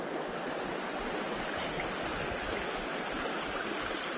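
Steady rush of a small creek's shallow riffle running over rocks.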